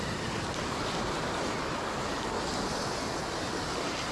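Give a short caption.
Surf breaking and washing over a rocky shore, with wind buffeting the microphone.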